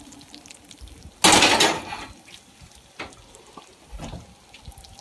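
Kitchen handling noise as a glass baking dish is taken out of the oven and set on the stovetop: one loud clatter about one and a half seconds in, then a few light knocks.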